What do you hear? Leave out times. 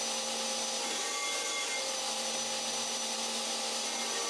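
Belt grinder running with a steel sword blade ground against its contact wheel.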